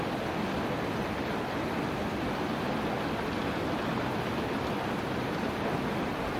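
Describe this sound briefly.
Heavy rain falling steadily, an even unbroken hiss with no single drops or other events standing out.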